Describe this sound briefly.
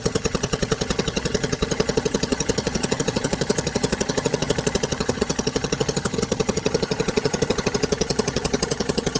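Whippet 10cc model engine (Edgar T. Westbury design, built from the casting kit) running steadily, with a rapid, even firing beat.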